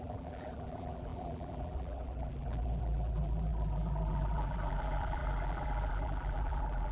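Hatchback car's engine running steadily, then its note rises and grows louder about two seconds in and holds there.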